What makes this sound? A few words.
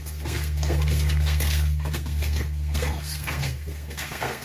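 footsteps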